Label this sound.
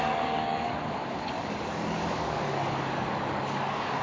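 car traffic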